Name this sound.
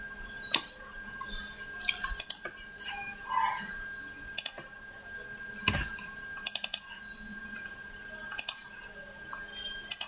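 computer mouse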